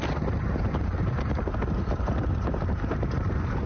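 Strong thunderstorm wind buffeting the microphone: a loud, continuous low rumble of gusts with no let-up.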